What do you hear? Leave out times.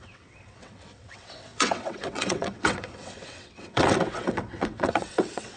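Hard plastic knocks and clatter as the air filter box and nearby engine-bay parts are handled.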